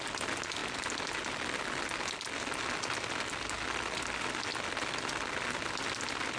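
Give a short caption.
Soft rain falling steadily: an even hiss scattered with small drop taps.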